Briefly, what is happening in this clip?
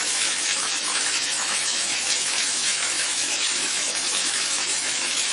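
Waterfall: falling water making a steady, even rushing hiss.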